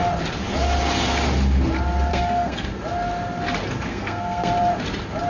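Epson SureColor F570 sublimation printer printing: the print-head carriage sweeps back and forth with a short motor whine about once a second, with light ticks between passes. A low rumble rises and fades around a second in, the loudest thing heard.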